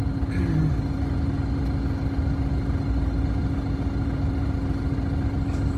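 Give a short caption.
City bus engine idling, heard from inside the passenger cabin.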